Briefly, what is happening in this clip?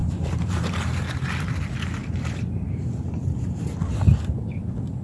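Paper food wrapping crinkling as a hand handles it.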